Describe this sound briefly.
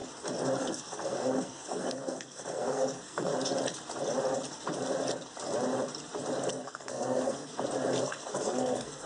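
Electrolux Turbo Limpeza 8 kg (LM08) top-loading washing machine in its wash agitation.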